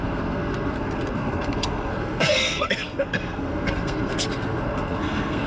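Steady low road and engine rumble inside a moving car's cabin, with a short cough about two seconds in and another near the end.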